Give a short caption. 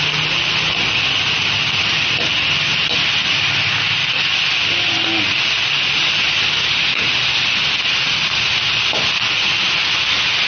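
Chicken pieces frying in oil in a wok, a steady sizzle while the meat browns with garlic and onion. A few light knocks from the stirring utensil against the pan come through now and then.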